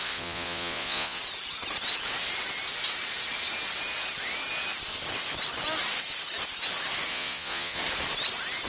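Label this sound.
angle grinder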